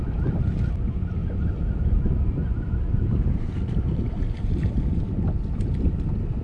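Wind buffeting the microphone in a steady low rumble on an open boat, with water lapping at the hull and a few faint clicks in the second half.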